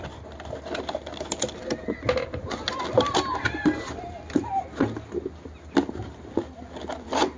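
Irregular clicks, taps and crinkles of a cut plastic bottle being handled and pressed against a wooden log slice.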